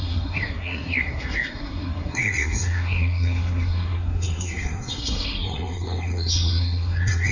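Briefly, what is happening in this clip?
Small garden songbirds chirping and calling, many short overlapping notes and trills, over a steady low rumble.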